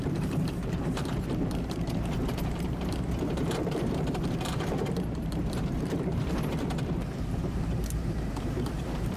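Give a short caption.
Inside the cab of a 2007 Ford F650, its 5.9-liter diesel engine running steadily as the truck drives slowly, with clicks and rattles from the cab throughout. The Allison transmission is not upshifting and holds the truck in a low gear.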